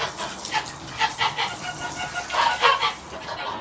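Poultry calling: a run of short, irregular clucks and calls, a little busier about one and a half and about three seconds in.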